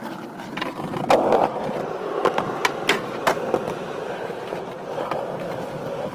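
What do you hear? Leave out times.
Skateboard wheels rolling steadily over concrete, with sharp clacks of the board striking the ground as tricks are popped and landed, about half a dozen times.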